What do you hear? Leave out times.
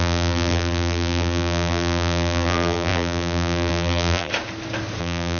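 Komatsu PC290 NLC hydraulic excavator's diesel engine running steadily under load, with a hydraulic whine that rises and falls as the arm works. Its demolition grapple crunches through masonry walls, with several sharp cracks and clatters of falling rubble, over a steady hiss of water spray.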